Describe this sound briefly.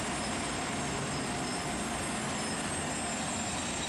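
FS E.656 electric locomotive running light past a station platform.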